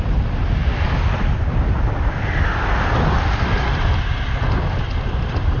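Wind buffeting the microphone of a camera riding on a moving bicycle, a steady low rumble. A rush of noise swells and then falls away about two and a half seconds in.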